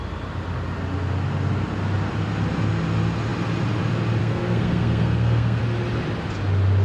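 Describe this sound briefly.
Passenger train departing along the platform below, a low rumble of motors and wheels that grows steadily louder as it passes.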